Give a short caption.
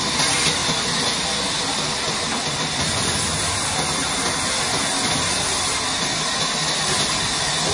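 Large sawmill band saw running and cutting through a wooden log, a steady loud hiss of blade through wood, with a couple of brief knocks.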